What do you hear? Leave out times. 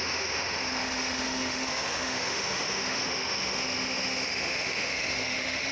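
Heavy diesel engine running steadily, a constant low hum over an even rushing noise.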